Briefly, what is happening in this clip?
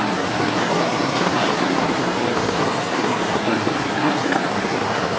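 Steady rushing noise of wind and ocean surf.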